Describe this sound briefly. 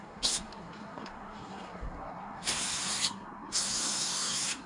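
Aerosol spray-paint can spraying in hissing blasts.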